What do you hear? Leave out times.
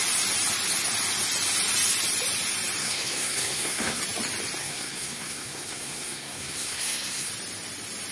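Hot tomato-paste and flour sauce frying in oil, sizzling and hissing as water is poured into the frying pan.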